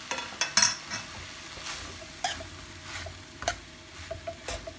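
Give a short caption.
Pre-cooked rice with mushrooms and peas sizzling as it is stir-fried in a wok, a metal spoon scraping and knocking against the pan at irregular intervals.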